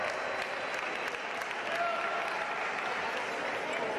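Spectators applauding steadily for a touch just scored in a sabre bout, with voices mixed in.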